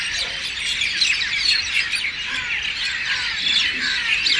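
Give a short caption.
Many songbirds singing together: a dense, steady chorus of overlapping chirps.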